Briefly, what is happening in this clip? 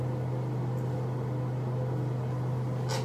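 Steady low hum of a bathroom ceiling exhaust fan running.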